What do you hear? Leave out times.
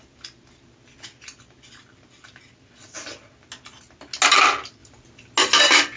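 A spoon scraping cooked oyster meat out of its shell, with oyster shells clattering on a metal tray.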